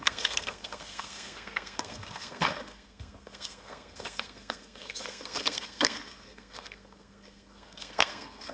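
Loose sheets of paper rustling and being shuffled together on a wooden lectern, in irregular short rustles with several sharp handling snaps.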